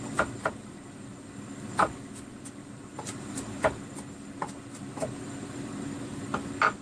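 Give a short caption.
Cleaver mincing shallots and garlic on a wooden chopping board.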